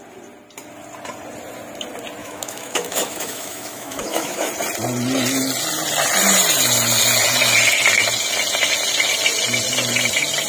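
Hot oil sizzling and crackling in a kadai (wok) of frying fish. It grows louder through the first half.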